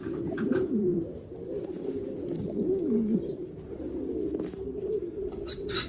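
Buchón pouter pigeons cooing continuously, several at once in overlapping low, wavering coos, with a few light clicks.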